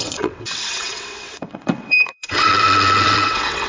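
Water running from a kitchen tap into a sink, then a few clicks and a short high beep. After that, a coffee machine runs steadily with a low hum and a thin whine as it dispenses coffee.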